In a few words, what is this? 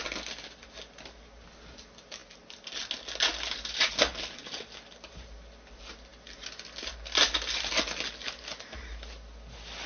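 foil wrapper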